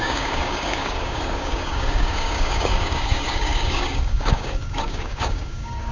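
Axial SCX10 RC rock crawler driving over loose desert gravel: its tyres crunch the stones, with several sharp clicks as it nears, between about four and five and a half seconds in. A low rumble of wind on the microphone runs underneath.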